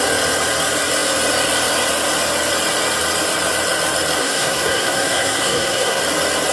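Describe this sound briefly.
Electric abrasive cut-off saw grinding through a metal pipe: a loud, continuous, harsh screech of the spinning abrasive wheel on metal over the motor's hum.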